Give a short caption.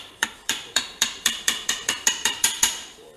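A metal wrench clicking against a plug with an aluminum sealing washer as it is run down and tightened into the bottom of a Honda CT70 engine's crankcase. Faint scattered clicks come first.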